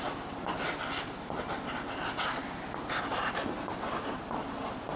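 Chalk writing on a blackboard: faint scratching, with a handful of sharp little taps where the chalk strikes the board.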